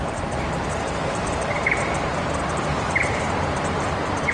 Stuart Street Park, Perth, Western Australia - Cicadas and Birds in Small, Urban Park.
Classic beginning of summer sounds for Perth. Not a great recording, needed a 200hz high pass filter because of the traffic and wind noise, but it captures a sense of place and season. I was facing into the small, grassy hedge. Zoom h2n with Zoom windscreen and ATX m40x cans.